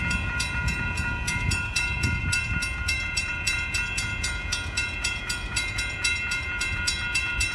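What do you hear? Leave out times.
Western-Cullen-Hayes Model M mechanical crossing bell ringing in rapid, steady strokes; the old bell is worn out but still works.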